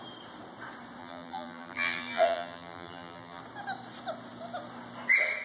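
A litter of young puppies giving small high yips and whimpers, with two louder sharp yelps, one about two seconds in and one just after five seconds.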